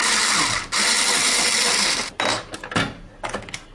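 Cordless electric screwdriver running in two bursts of about a second each, backing out the screws of a plastic panel. Then a few light clicks and knocks as the panel and screws are handled.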